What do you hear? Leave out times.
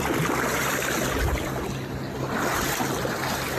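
A hooked salmon thrashing at the surface of shallow river water, splashing in a few surges.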